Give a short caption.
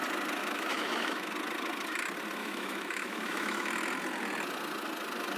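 Miniature DIY toy tractor running steadily as it drives across sand, a constant engine-like noise without a clear pitch.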